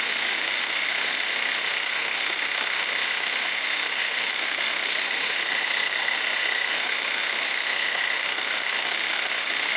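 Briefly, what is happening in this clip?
Handheld hydraulic rock drill hammering continuously into a reinforced concrete wall.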